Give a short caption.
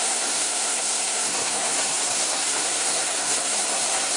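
Automatic cable clip and nail assembly machine running with a steady hiss.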